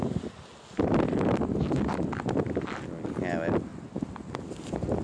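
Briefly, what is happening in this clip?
Blizzard wind blowing across the microphone.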